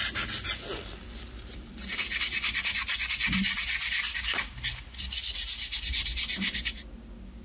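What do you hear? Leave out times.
Fine-grit sanding pad rubbing a small plastic model-kit part in quick, short back-and-forth strokes, smoothing it before priming. Quiet, in two spells.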